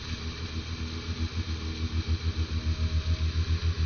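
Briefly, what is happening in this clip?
UAZ off-roader's engine revving hard under load while stuck in a deep muddy rut, wheels spinning and flinging mud.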